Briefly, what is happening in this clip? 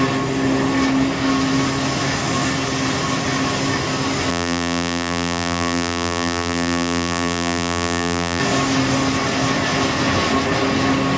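Paper hand towel converting machine with a laminating roller unit running at production speed.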